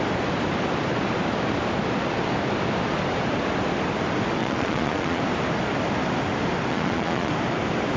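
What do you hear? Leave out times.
Merced River whitewater rushing over rapids: a steady, loud wash of water noise.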